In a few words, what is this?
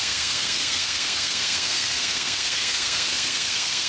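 rain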